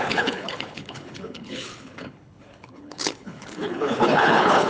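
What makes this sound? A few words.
audience laughter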